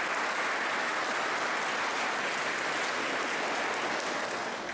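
Applause from a crowd that includes the children, an even clapping that dies down near the end.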